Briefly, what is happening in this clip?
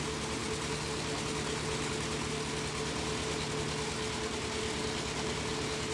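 Boat engine running steadily at idle: a constant low drone with a steady hum-like tone above it.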